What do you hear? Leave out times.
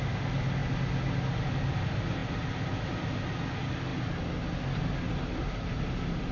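Semi-truck's diesel engine running steadily at low speed as the rig creeps forward.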